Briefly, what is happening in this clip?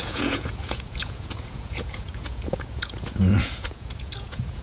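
Close-up chewing, with wet smacking clicks, as a man eats tangerine segments.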